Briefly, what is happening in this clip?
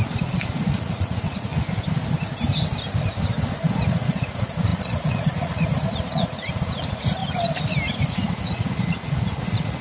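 Outdoor ambience dominated by wind buffeting the phone's microphone as a low, fluttering rumble, over a steady high insect drone and scattered faint chirps.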